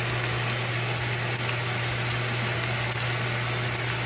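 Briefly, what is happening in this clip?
Steady low hum under an even hiss from a gas stovetop kitchen.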